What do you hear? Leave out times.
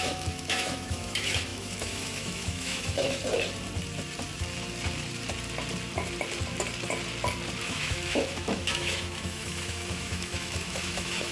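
Food sizzling as it fries in a pan while being stirred, with the utensil scraping and knocking against the pan many times.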